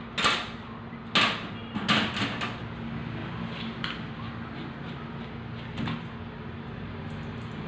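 A few sharp knocks and clatters, the plastic slicker brush being picked up and handled on the grooming table, over a steady machine hum. The loudest knocks come about half a second and one and a half seconds in, then a quick cluster about two seconds in, with lighter ones around four and six seconds.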